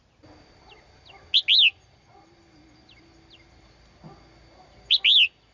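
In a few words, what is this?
bulbul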